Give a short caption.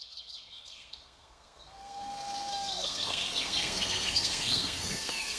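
Birds chirping, many short overlapping calls, fading in from silence.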